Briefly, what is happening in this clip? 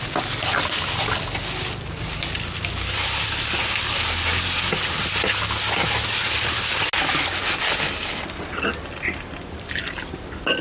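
Minced pork being stirred and kneaded by a plastic-gloved hand in a stainless steel bowl, a steady hissy mixing noise with a few sharp clinks against the bowl.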